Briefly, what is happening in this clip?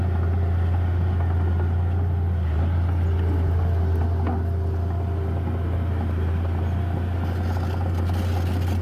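Heavy diesel earthmoving machinery running steadily under load.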